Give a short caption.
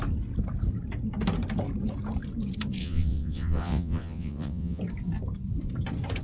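Small waves lapping and slapping against the boat's hull over a steady low rumble, with scattered small clicks and knocks throughout.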